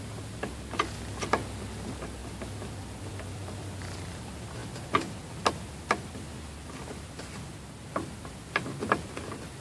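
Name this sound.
plastic parts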